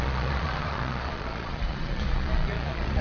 Dizheng St., Shulin Dist., New Taipei City - Small traditional market
Small traditional market, traffic sound
Sony PCM D50+ Soundman OKM II
New Taipei City, Taiwan, 20 June 2012, 09:41